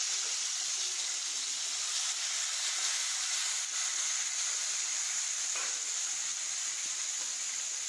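Masala-coated chicken pieces frying in hot oil in a pan: a steady, loud sizzle.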